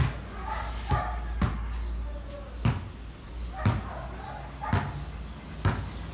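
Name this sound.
basketball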